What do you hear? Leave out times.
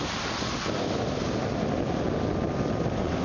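Small ocean waves breaking and washing up a sandy beach, largely covered by steady, loud wind buffeting on the microphone.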